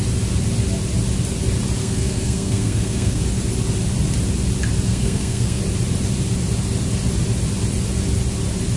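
Heavy rain outside heard from indoors as a steady low rumble.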